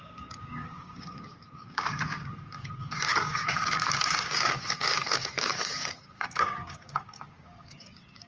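Plastic and paper packaging of a camera battery crinkling and tearing in the hands, starting suddenly about one and a half seconds in and lasting about four seconds. A few sharp crackles follow, then only faint handling.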